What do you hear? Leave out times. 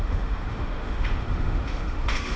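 Steady low rumble of a vehicle.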